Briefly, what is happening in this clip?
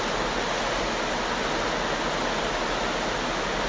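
Steady, even rushing of water churned up in a ship's wake.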